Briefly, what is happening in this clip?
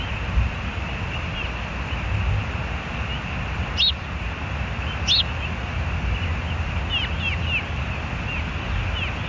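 Birds calling outdoors: short high chirps scattered throughout.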